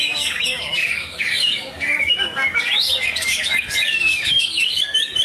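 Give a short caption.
Oriental magpie-robins singing in competition, several at once: a dense, unbroken run of quick chirps, trills and whistles.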